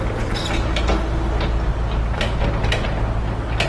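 Street ambience: a steady low traffic rumble, with sharp, irregular ticks and clicks scattered through it.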